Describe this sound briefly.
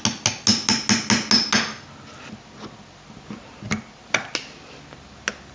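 Sped-up workshop sounds of brake caliper rebuild work.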